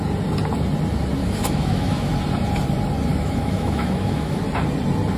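A loud, steady low rumble with a few faint, short clinks of metal tongs against clay pots, about one every second.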